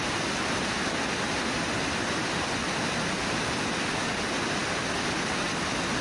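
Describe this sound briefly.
Steady rush of whitewater at Brooks Falls, an even roar of falling and churning river water.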